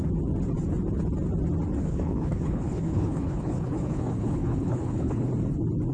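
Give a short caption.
Cabin sound of an Airbus A320-family airliner landing.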